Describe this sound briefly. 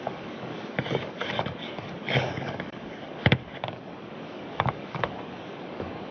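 Caulking gun being squeezed as a bead of sealant is run around a stovepipe roof boot on metal roofing: a series of sharp clicks and knocks from the gun and the hands.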